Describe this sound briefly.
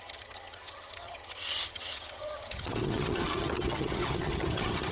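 Small kindling fire crackling in the feed opening of a concrete-and-perlite rocket stove, with many fine pops over a light hiss.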